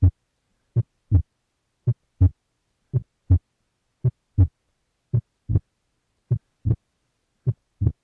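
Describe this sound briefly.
Heart sounds at the left upper sternal border.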